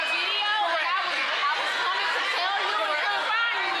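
Several women talking over one another close up, with a crowd chattering behind them.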